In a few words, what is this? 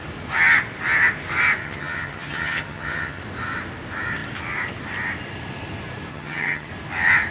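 crow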